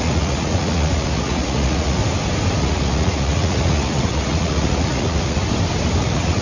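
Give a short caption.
Mountain stream rushing and cascading over rocks in a narrow gorge: a steady, even rush of white water with a deep low rumble.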